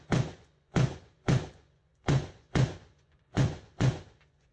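AR-15 rifle fired rapidly in a practical-shooting stage: seven sharp shots, mostly in pairs about half a second apart, each with a short echo tail.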